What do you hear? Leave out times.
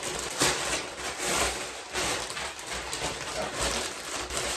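Plastic shipping bags rustling and crinkling as they are handled and opened.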